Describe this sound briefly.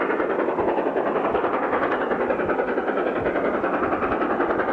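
LMS Princess Royal class four-cylinder 4-6-2 steam locomotive 46203 Princess Margaret Rose working hard with a train, heard as a steady, even rush of exhaust and running noise.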